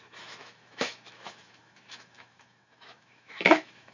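Cardboard mailer box and its paper contents being handled: scattered light rustles and clicks, with a louder knock about three and a half seconds in.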